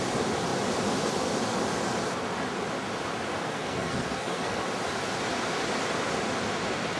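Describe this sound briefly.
Ocean surf breaking on a beach: a steady wash of noise that swells and eases gently as the waves break.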